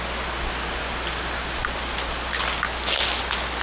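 A few crunching footsteps on dry grass and leaves, short crackles coming more often in the second half, over a steady low rumble.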